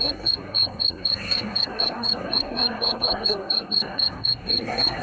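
Short high-pitched beeps repeating evenly, about four a second, starting abruptly at a cut in the edit, over a low steady hum and faint voices.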